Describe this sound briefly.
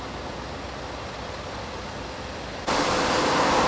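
City street ambience.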